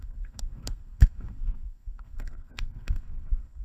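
Irregular sharp clicks and taps from hands moving and knocking close to the microphone during a game of rock, paper, scissors, one much louder than the rest just over a second in, over a steady low rumble.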